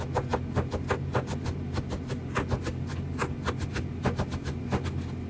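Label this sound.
kitchen utensils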